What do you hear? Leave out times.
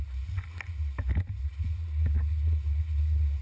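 Wind and rushing water buffeting the microphone of an action camera as a kiteboard planes fast over the sea.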